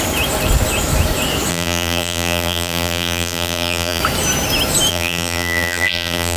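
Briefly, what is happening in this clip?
Small birds giving short chirps and calls over and over, over a faint steady hum.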